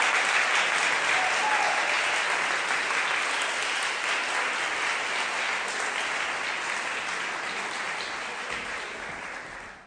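Audience applauding, steady at first and then slowly dying away, fading out right at the end.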